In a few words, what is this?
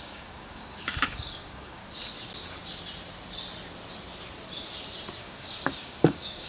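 dishes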